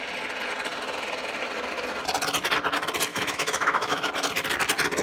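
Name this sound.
spray foam can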